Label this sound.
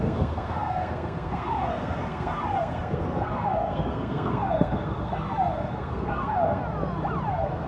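siren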